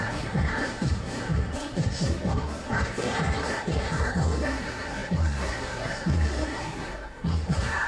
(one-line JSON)
{"title": "Russland, Saratov M.S. Nevskij legt ab", "latitude": "51.53", "longitude": "46.04", "altitude": "68", "timezone": "Europe/Berlin"}